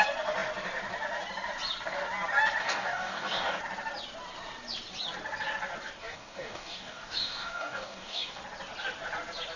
Largu, 01.Nov.2008 - 7:30am